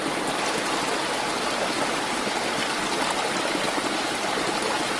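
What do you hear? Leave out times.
Creek water trickling and spilling over rocks in a small cascade: a steady, even rush of water.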